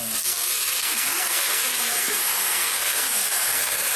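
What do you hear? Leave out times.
Fish and vegetables sizzling in a hot wok.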